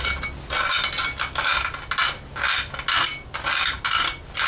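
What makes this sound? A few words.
pencil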